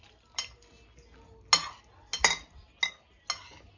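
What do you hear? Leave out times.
Forks and spoons clinking against plates as people eat: about ten irregular, sharp clinks.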